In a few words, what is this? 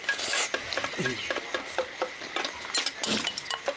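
chopsticks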